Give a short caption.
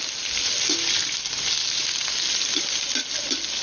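Sliced onions frying in oil in an iron kadai, sizzling with a steady hiss, while a metal spatula stirs them and clicks and scrapes against the pan at irregular intervals, some strokes ringing briefly.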